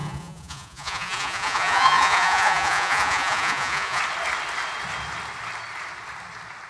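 A wind band's final chord dies away, and about a second in an audience's applause breaks out, swells, then slowly thins out.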